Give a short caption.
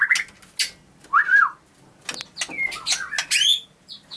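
White-rumped shama (murai batu) singing: a varied run of loud whistled phrases, quick warbles and sharp notes.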